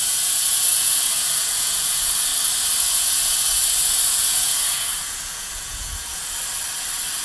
Hissing with some wind. Zoom H1. Binckhorst project page.
The Hague Center, The Netherlands, 24 March 2013